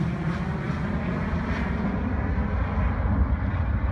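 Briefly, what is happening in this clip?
Harrier jump jet's Pegasus vectored-thrust turbofan running loud and steady as the jet hovers on its approach to a vertical landing.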